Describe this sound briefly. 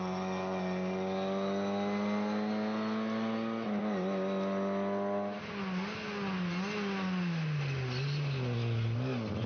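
Lada rally car engines revving hard through the gears.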